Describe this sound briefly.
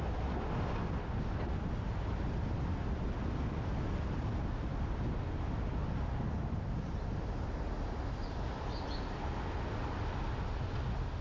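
Steady street-traffic rumble, heaviest in the low end, with wind buffeting the microphone and a few short swells of passing vehicles.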